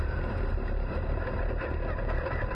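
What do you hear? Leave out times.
Dirt-track race car's engine running loud and steady, heard from inside the open cockpit, with heavy wind and rumble on the microphone.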